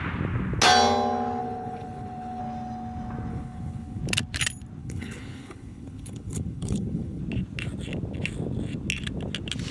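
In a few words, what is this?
rifle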